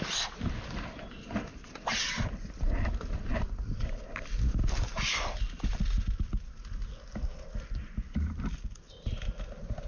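Tasmanian black tiger snake hissing: three short, sharp hisses in the first half, over low rustling and knocking.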